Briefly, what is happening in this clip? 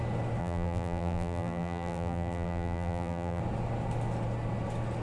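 Cabin noise of a BYD K9UB battery-electric bus driving at a steady speed: even road and tyre rumble with a strong low hum, and a faint steady high tone above it.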